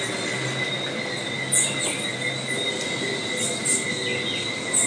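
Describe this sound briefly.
Scattered short, high bird chirps over a steady, high-pitched insect drone.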